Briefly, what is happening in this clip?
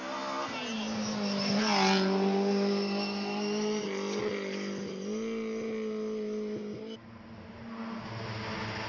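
Rally car engines at high revs.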